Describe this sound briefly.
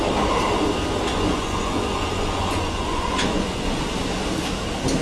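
Diesel multiple unit running along the track, heard from inside the driver's cab: a steady low rumble and drone with scattered sharp clicks as the wheels pass over rail joints.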